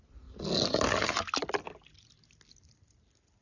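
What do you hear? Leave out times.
A small die-cast toy car knocks onto a plastic chute, runs down it and splashes into water.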